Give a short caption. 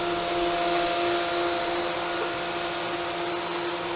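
Haas VF-2SS CNC vertical mill running a milling toolpath: a steady whine with several tones from the spindle and cutter, over a continuous rushing hiss.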